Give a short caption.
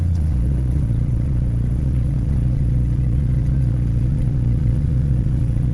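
Zastava Yugo's small inline-four engine running steadily, heard from inside the cabin as the car creeps forward in low gear; its note wavers a little early on.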